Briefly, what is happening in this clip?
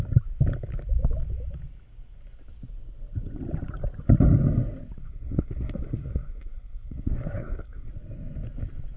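Muffled underwater water noise.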